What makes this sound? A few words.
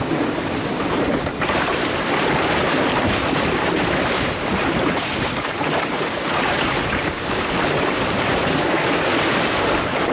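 wind noise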